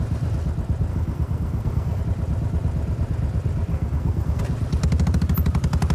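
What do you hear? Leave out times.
Royal Enfield Classic 500's single-cylinder four-stroke engine with its steady, pulsing beat: it runs down to idle as the bike stops.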